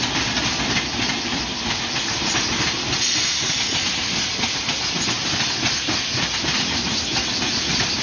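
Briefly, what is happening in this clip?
A JR Freight container train hauled by an EF210 electric locomotive passing close by at speed. The steel wheels on the rails make a loud, steady rumble and hiss as the long line of container wagons rolls past.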